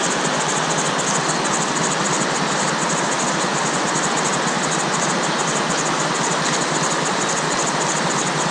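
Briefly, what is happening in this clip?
Steady rush of flowing river water, with a high, fast-pulsing insect chorus over it.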